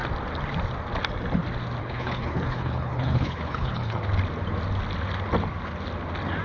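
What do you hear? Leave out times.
Dragon boat under way: water rushing and splashing with scattered knocks, over wind noise on the microphone and a low hum.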